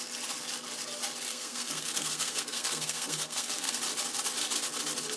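Plastic-gloved hand squeezing and kneading minced beef with garlic and seasoning on a plate: a steady rubbing and rustling of the thin glove against the meat.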